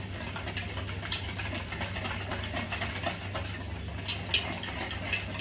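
A fork whisking Caesar dressing, thickened with grated cheese, in a steel bowl: a steady run of quick small clicks and scrapes of metal on metal.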